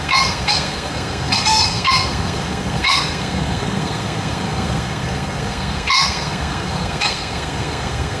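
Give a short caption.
Green pheasant giving short, sharp calls, a dozen or more at irregular intervals, some in quick pairs.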